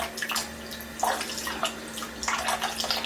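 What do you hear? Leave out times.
Thin stream of tap water running from a bathroom sink faucet into the ceramic basin, trickling and splashing unevenly as a cat's paw dips into and breaks the stream.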